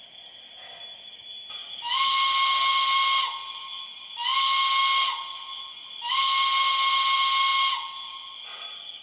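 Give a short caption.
Onboard sound system of an MTH SNCF 141P O-gauge model steam locomotive sounding its steam whistle in three blasts: short, shorter.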